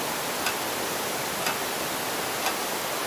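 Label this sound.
clock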